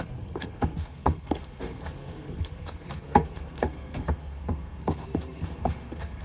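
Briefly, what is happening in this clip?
Knife cleaning small fish on a wooden board: irregular sharp clicks and taps as the blade scrapes and knocks against the fish and the wood, over a steady low rumble.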